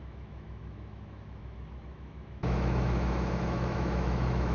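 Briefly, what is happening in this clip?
A steady, low engine drone.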